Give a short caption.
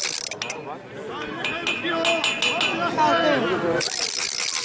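Players and spectators calling out across a football pitch during play, several voices at once.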